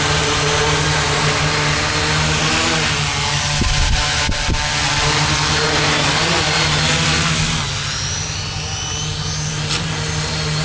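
Tricopter's electric motors and propellers buzzing as it lifts off and flies, with a few loud low thumps about three and a half to four and a half seconds in. The sound gets quieter about seven and a half seconds in, with a faint higher whine.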